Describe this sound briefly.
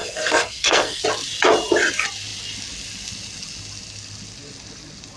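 Steel spatula stirring and scraping prawns and ground masala paste in a pan, over the sizzle of frying.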